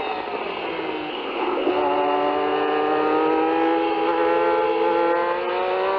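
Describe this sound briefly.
Onboard sound of a 1983 Renault Formula One car's turbocharged V6 at speed. Engine pitch climbs.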